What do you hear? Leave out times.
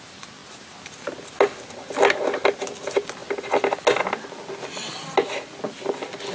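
Small plastic toy figures and accessories being handled and fitted on, giving irregular light clicks and taps of plastic on plastic and on the floor.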